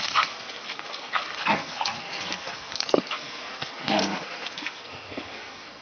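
Border collies play-fighting: scattered short yips and whimpers, with a sharper sound about three seconds in and a fuller, louder one about four seconds in.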